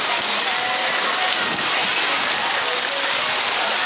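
Steady rush and splash of water on a water-park lazy river, where spray features pour into the flowing channel, with faint distant shouts over it.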